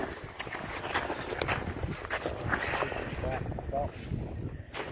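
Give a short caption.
Irregular scraping and crunching of frozen soil and snow as a buried trap is dug out and pulled by hand, with boots shifting in the snow.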